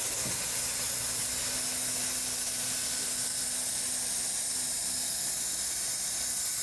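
Handheld hot-air plastic welder blowing a steady hiss of hot air as its nozzle heats the TPO membrane seam at the flange of a pipe flashing.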